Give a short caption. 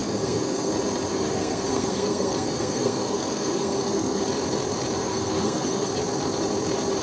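Handheld gas torch burning with a steady hiss as its flame heats silver scrap in a crucible to melt it.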